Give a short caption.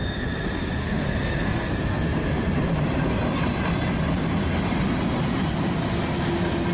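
Freight train cars rolling past at close range: a steady rumble of steel wheels on rail, with thin, high wheel squeals that come and go.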